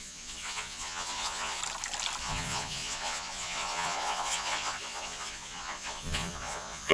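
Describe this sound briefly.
Water poured from a plastic jug over a child's head, splashing and trickling into a plastic basin as her hair is rinsed.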